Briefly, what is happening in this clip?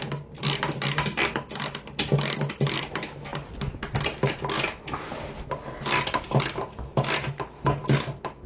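Screwdriver turned by hand, driving small screws through a metal caster plate into the wooden base of an under-bed storage box.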